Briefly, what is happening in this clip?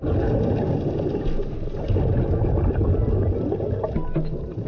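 Muffled underwater rumble and water movement, a steady low noise with faint clicks and crackles, heard through a camera underwater on a spearfishing dive.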